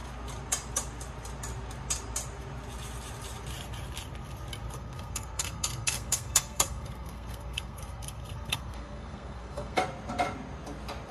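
A metal utensil clicking against a stainless steel mixing bowl as beaten egg, potatoes and onions are stirred together. The clicks are scattered at first, then come in a quick run of about four or five a second, followed by two duller knocks about nine and a half seconds in.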